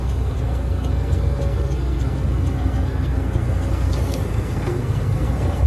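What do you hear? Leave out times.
Diesel machinery running steadily as a Komatsu HB205-1 hybrid excavator loads a dump truck: a constant low rumble with a faint steady whine. A few sharp knocks are heard.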